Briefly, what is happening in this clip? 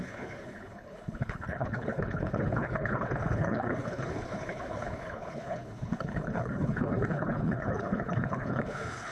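Scuba diver breathing through a regulator underwater.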